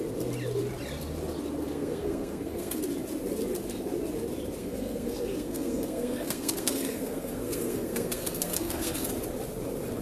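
Pigeons cooing in a continuous murmur, with a few sharp clicks of handling around the middle and near the end.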